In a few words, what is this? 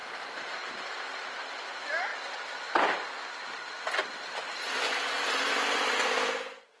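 car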